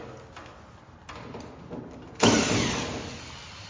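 Handheld power drill briefly triggered past halfway through, its motor whirring and spinning down with a falling pitch, after a few light clicks of tool handling.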